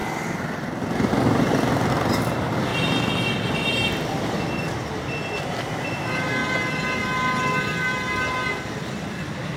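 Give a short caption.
Busy street traffic: engines of passing vehicles and motorcycles.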